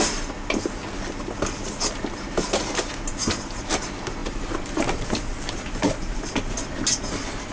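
Sourdough dough being kneaded by hand in a stainless steel bowl: irregular soft squelches, slaps and light knocks, a little louder just after the start.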